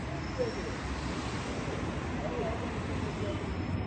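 Busy city street ambience: a steady wash of traffic noise with faint voices of passers-by mixed in.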